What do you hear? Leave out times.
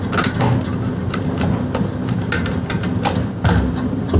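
Irregular light clicks and knocks of a plastic toy RC monster truck being handled, its body and suspension pressed and turned in the hands.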